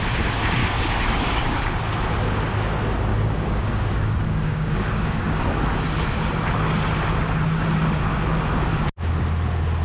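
Fishing boat's outboard motor running with a steady low hum, under a loud rush of wind on the microphone and water against the hull. The sound breaks off for an instant about nine seconds in and eases off near the end.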